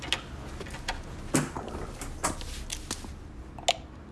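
Sharp clicks and knocks at uneven intervals over a low room hum, then a louder clatter near the end from the flat's front door lock and handle as the door is opened.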